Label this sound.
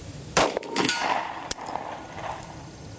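gunshot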